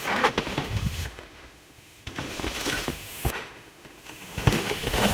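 Electric mountain bike's tyres rolling and crunching over a dirt and rock trail, with rattling clicks from the bike, in three loud stretches. A sharp knock comes about three seconds in, and the sound cuts off suddenly near the end.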